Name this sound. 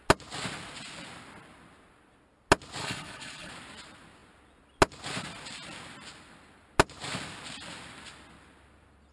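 gunshot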